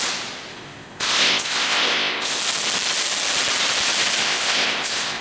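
Small category 1 ground firework burning on the pavement: a short burst of crackle at the start, then about a second in a loud, continuous crackling spray of sparks that lasts about four seconds and dies away near the end.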